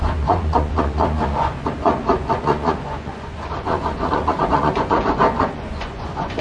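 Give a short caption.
Graphite pencil sketching on drawing paper: quick, repeated scratchy strokes.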